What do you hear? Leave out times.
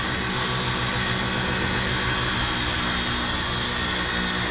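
Corded circular saw running through a sheet of plywood in one long, continuous cut, its high whine wavering slightly in pitch as the blade loads.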